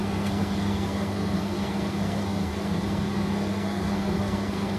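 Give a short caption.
Bosch Maxx WFO3274EX front-loading washing machine running with water in the drum, its motor tumbling the wet laundry with a steady low hum.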